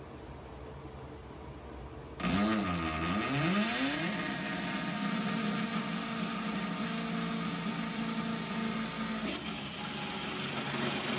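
Milwaukee cordless drill with a hole saw cutting through the sheet-metal side of a pickup bed. It starts suddenly about two and a half seconds in, its pitch swooping up and down for a couple of seconds as the saw bites, then settles into a steady whine with the grating of the teeth in the steel.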